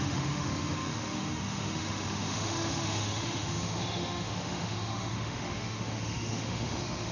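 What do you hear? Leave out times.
Bus engine running and road noise, heard from inside the moving bus.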